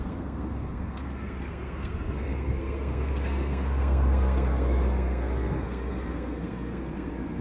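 Deep rumble of passing traffic, swelling to its loudest about halfway through and then fading.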